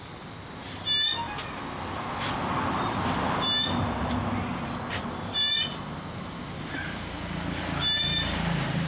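An animal's short high call, repeated five times at intervals of about two seconds, over a low rumble that grows louder from about two seconds in.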